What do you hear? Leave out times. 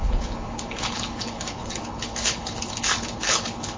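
Foil trading-card pack wrapper being torn open and crinkled by hand.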